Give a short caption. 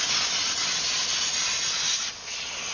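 CNC plasma cutter's torch hissing steadily as it cuts 2 mm galvanized sheet.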